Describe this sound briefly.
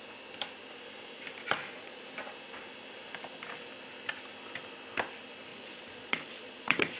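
Scattered sharp clicks and light taps, about a dozen.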